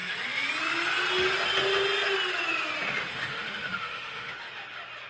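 Small battery-powered motor of a model RC boat with an oversized propeller, running at speed and churning the water. Its whine climbs in pitch over the first two seconds, then drops and fades away near the end.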